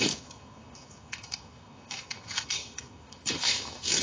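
Metallic clicks and clacks of a Ruger Mark IV .22 pistol and its magazines being handled between strings of fire. There are several separate sharp clicks, the loudest just before three and a half seconds in.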